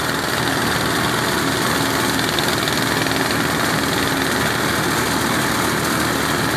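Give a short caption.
Small engine of a rice threshing machine running steadily.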